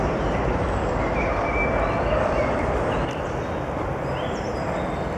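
Live outdoor woodland sound: a steady rushing background noise with faint bird chirps now and then. It cuts in suddenly a moment after the start.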